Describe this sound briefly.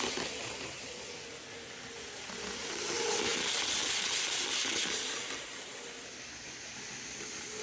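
N gauge Eurostar model train running on its track.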